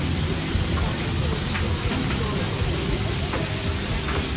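Food sizzling on a hot cooking surface: a steady hiss with scattered small crackles over a low hum, with faint voices in the background.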